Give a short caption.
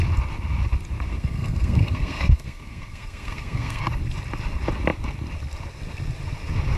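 Wind rumbling on the microphone while a fishing net is hauled by hand over the side of a small boat.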